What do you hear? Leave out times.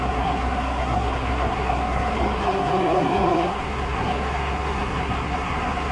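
Caterpillar diesel of a Ford L8000 derrick digger running steadily under hydraulic load, with a high steady whine from the hydraulics as the boom and auger are moved.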